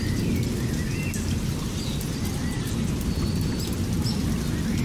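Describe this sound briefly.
Outdoor nature ambience.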